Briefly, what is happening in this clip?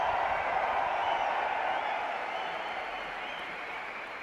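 A large audience applauding and cheering.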